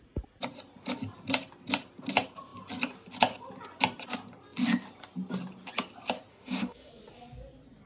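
Knife chopping a red onion on a plastic cutting board: sharp, regular knocks of the blade on the board, about three a second, stopping about a second before the end.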